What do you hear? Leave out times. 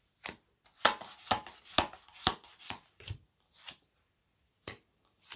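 Round cardboard oracle cards clicking and snapping against each other as they are flicked through and drawn from a hand-held deck.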